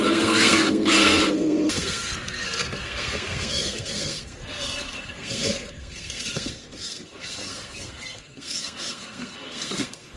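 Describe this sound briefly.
Electric drive motor and gearbox of a radio-controlled scale rock crawler whining in short spurts as it creeps over rocks.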